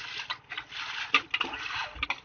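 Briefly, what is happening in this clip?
Shallow muddy water splashing and sloshing irregularly as hands and a metal bowl scoop and grope through it.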